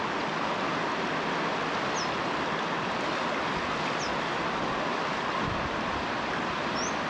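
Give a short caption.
Steady rush of a fast-flowing river.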